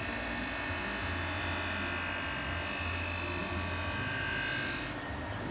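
Glass-processing machine running, its conveyor chain of pad blocks turning around a sprocket: a steady mechanical whir with a thin high whine. The hiss eases slightly near the end.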